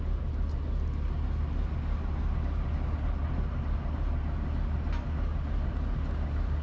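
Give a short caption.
Diesel engine of a moored passenger riverboat idling steadily, a deep, even low hum.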